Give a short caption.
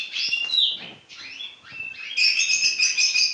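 Goldfinches of the large 'major' race (Carduelis carduelis major) singing in a cage: a continuous run of fast twittering, chirps and trills.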